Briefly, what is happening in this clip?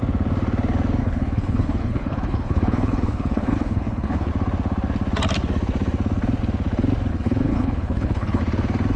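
KTM 450 four-stroke single-cylinder enduro motorcycle engine running steadily at trail pace.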